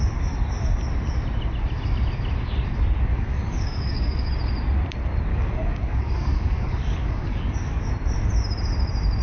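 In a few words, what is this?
songbird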